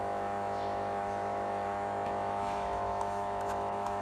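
Steady electrical hum made of several even tones, unchanging in level, with a few faint soft taps from hands working Play-Doh on a paper sheet.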